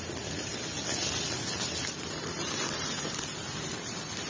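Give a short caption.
Wood campfire burning under a burger patty on a wire grill.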